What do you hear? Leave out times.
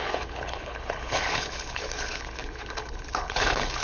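Plastic bubble mailer crinkling and rustling faintly as it is handled.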